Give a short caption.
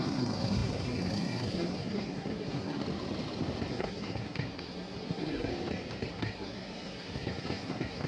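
Class 37 diesel-electric locomotive with its English Electric V12 engine, approaching and passing with a train of coaches.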